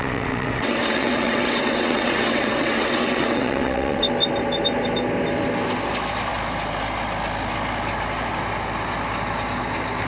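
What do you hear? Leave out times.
Steady hum of running machinery or an engine, its pitch and tone changing abruptly several times.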